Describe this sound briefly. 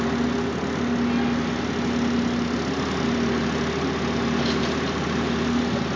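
Diesel engine of a multi-axle self-propelled modular transporter running steadily at a constant speed, with a low hum that throbs evenly.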